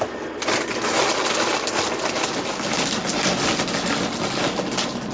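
Fabric rustling as a dress is handled, folded and laid onto a pile of clothes, starting about half a second in.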